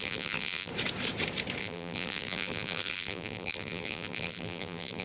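Street ambience with a steady low hum, overlaid by many irregular crackling clicks from a handheld phone microphone being moved about.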